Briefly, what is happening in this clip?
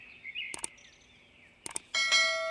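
Birds chirping continuously, with many quick rising chirps.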